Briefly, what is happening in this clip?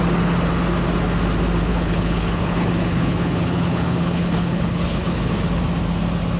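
A 2018 International 4300 box truck's 6.7-litre turbo diesel engine idling steadily.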